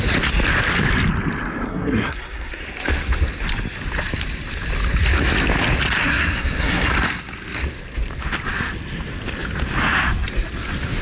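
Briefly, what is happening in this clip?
Ocean water rushing and splashing right at the microphone as a surfer paddles into and rides a small wave through the barrel into whitewater, with wind buffeting the microphone as a low rumble.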